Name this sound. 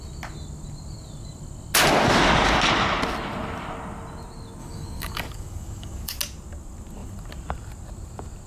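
rifle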